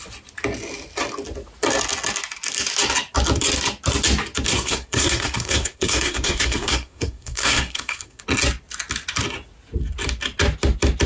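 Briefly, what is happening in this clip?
Brittle dalgona sugar candy cracking as fingertips snap small pieces off against a tabletop.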